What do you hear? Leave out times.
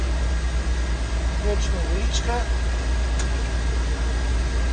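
Autosan Sancity M12LF city bus driving, its engine and running gear heard from the driver's cab as a steady low rumble, with the engine note rising and falling gently as the bus speeds up and slows. Tyre noise from the wet road runs under it.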